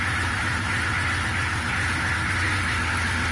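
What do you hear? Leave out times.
GM 6.5-litre turbo-diesel V8 idling steadily on its first run, unloaded with no torque converter fitted. It idles low because the throttle bracket is not yet fitted, and runs rough, which the owner puts down to air in the freshly rebuilt fuel system and the Sea Foam and injector cleaner left in the lines.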